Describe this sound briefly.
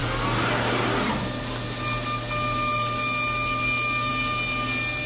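ShopSaber CNC router spindle, set to 18,000 rpm, running with a steady high whine as the bit cuts the outside profile through a plywood panel, over a constant rushing noise.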